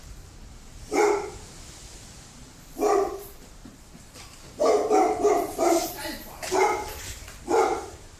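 A dog barking repeatedly in short single barks, with a quick run of barks about halfway through.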